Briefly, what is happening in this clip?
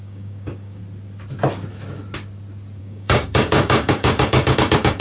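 A spoon knocking rapidly against a bowl while beating the melted chocolate mixture.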